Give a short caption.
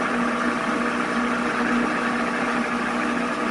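Metal lathe running with its chuck spinning: a steady motor hum with a gear whine from the headstock.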